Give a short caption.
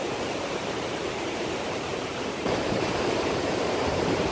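Strong storm wind blowing through trees.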